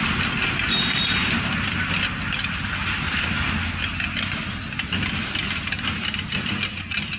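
Sickle hacking and scraping at a sugarcane stalk, with dry cane leaves crackling in many irregular short clicks over a low steady rumble.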